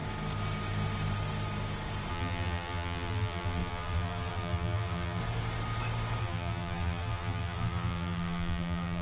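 Fire truck engine idling nearby: a steady low drone over a constant hiss.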